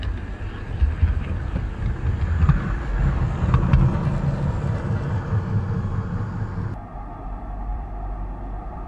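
OO gauge model train running past on the track: a motor hum and wheel rumble with scattered clicks from the rail joints, swelling and loudest about three to five seconds in. The sound cuts abruptly to a quieter, duller hum about seven seconds in.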